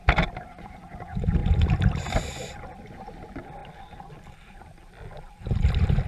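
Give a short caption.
Scuba diver breathing through a regulator underwater, heard through the camera housing.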